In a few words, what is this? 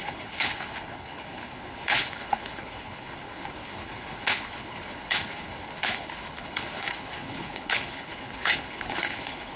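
tool strikes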